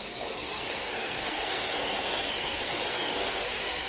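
Handheld, hose-fed localized cryotherapy gun blowing a continuous jet of cold gas, a steady high hiss that grows slightly louder, as it chills the skin toward its target temperature.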